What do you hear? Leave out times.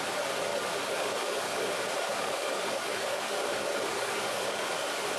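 Pot of peach jam at a full rolling boil in a stock pot, giving a steady rushing, hissing noise.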